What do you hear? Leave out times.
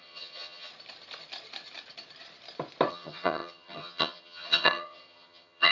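Wire whisk stirring thick chocolate batter in a ceramic dish: steady whisking and scraping, broken by sharp ringing clinks of metal against the dish.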